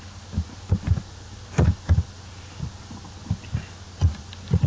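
Irregular dull taps of typing on a computer keyboard, about a dozen uneven strokes heavy in the low end, over a faint steady low hum.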